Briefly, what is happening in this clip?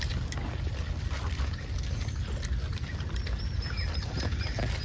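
Gray langurs handling and eating fruit from cardboard boxes: scattered small clicks and rustles over a steady low rumble, with a few faint high chirps.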